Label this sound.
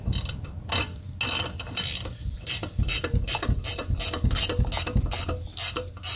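ratchet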